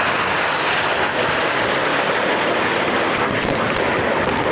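Jet engines of a formation of Northrop/Canadair NF-5 fighters flying past, a steady loud jet noise.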